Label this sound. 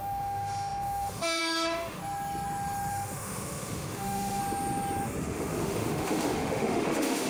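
train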